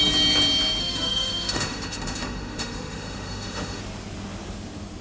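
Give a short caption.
Inside a 2004 TH Hissi traction elevator car.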